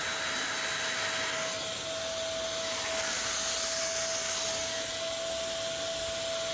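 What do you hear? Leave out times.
Handheld electric paint sprayer running steadily: a constant motor whine over a rushing hiss of air and spray, swelling and fading a little as the gun is swept across the work.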